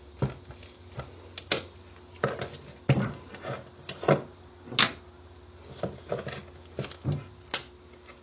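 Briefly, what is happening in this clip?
Old floor tile being picked, scraped and pulled up off a wooden subfloor by hand: irregular scrapes, clicks and knocks.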